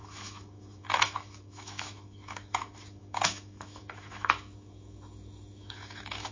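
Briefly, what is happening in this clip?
Scissors cutting along the folds of folded coloured A4 paper: runs of short crisp snips, pausing a couple of times between cuts.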